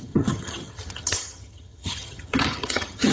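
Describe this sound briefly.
Glossy slime being squeezed, stretched and pressed by hand in a glass dish.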